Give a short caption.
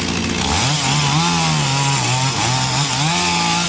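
Large two-stroke chainsaw with a long bar running at full throttle while cutting through a thick tree trunk. Its engine pitch dips and recovers again and again as the chain bogs under load in the cut.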